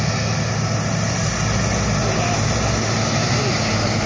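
Steady low drone of heavy earthmoving machinery running at a construction site, diesel engines such as a bulldozer's, with a constant hiss over it.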